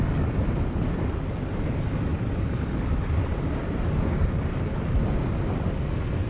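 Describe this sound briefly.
Wind buffeting the microphone of a bicycle being ridden: a loud, steady rush with a deep rumble.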